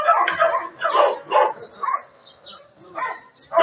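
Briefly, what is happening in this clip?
A pack of male dogs barking and yelping as they fight over a female, in quick irregular bursts.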